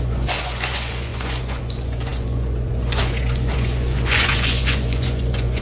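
Thin plastic bag crinkling and wet salted napa cabbage leaves rustling and squishing as the cabbage halves are lifted out and piled into a plastic colander to drain, in irregular bursts.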